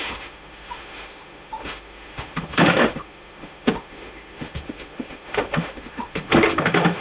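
Rustling and knocking of items being handled and packed inside a corrugated cardboard box, in short irregular bursts. The louder bursts come about two and a half seconds in and again near the end.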